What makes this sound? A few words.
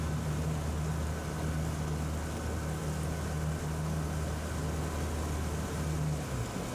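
boat engine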